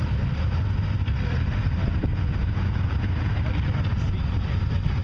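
Vehicle engines running together in a steady low rumble, from off-road trucks and a farm tractor working in a mud pit.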